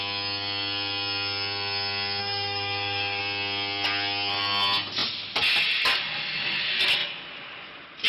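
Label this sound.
welding machine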